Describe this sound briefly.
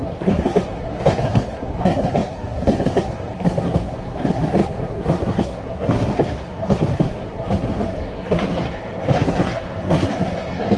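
Train rolling along the track: a steady rumble with a regular clickety-clack of the wheels passing over rail joints.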